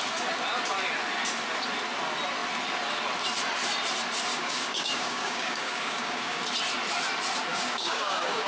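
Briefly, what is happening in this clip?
Stir-frying rice noodles in a wok over a gas burner: a steady hiss from the burner and sizzle, with clusters of quick metal clinks as the ladle and spatula strike the wok and the seasoning pots.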